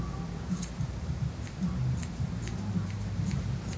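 Grooming scissors snipping a schnauzer's facial hair: a run of short, crisp snips, irregular at about three a second.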